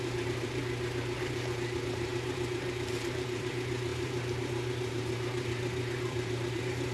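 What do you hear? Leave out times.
Steady low mechanical hum that holds level throughout, with a few faint clicks on top.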